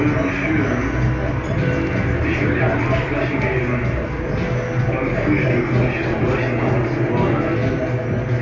friedelstraße: der sturm - the city, the country & me: der sturm
project room, bar "der sturm"
the city, the country & me: september 2008
7 October 2008, ~13:00